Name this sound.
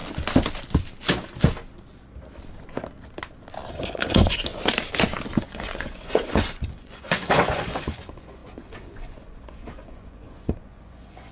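shrink wrap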